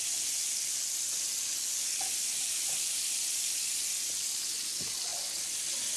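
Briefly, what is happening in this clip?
Duck pieces frying in their own fat in a pan, a steady sizzle.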